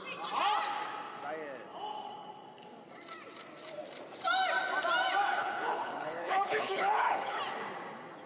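Spectators in a large hall shouting encouragement, several voices overlapping, loudest from about four and a half seconds in.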